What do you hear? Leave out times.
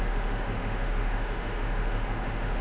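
Cummins DMF14HZ diesel engine of a KiHa 47 railcar idling steadily.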